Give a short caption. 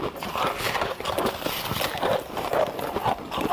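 Close-miked crunching and chewing of shaved ice and blue-dyed ice chunks. Two eaters' tracks are layered into a dense, unbroken run of crisp crunches.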